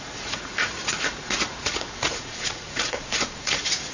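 Tarot cards being handled: a faint string of short, irregular card clicks and flicks.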